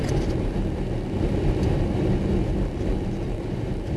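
Interior road noise of a car driving on an unpaved dirt road: a steady low rumble of tyres and engine, with a faint even hum.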